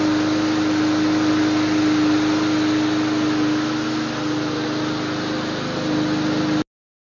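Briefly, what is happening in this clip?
A few light clicks.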